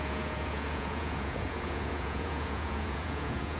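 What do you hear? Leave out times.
Rough-terrain crane's diesel engine running under load with a steady low drone and a high whine as the crane works its boom.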